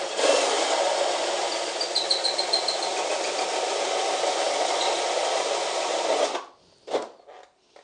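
Cordless drill with a hole saw cutting through a fibreglass dashboard panel, a steady grinding rasp over the motor's whine. The drill stops about six seconds in, gives one short burst, then starts cutting again near the end.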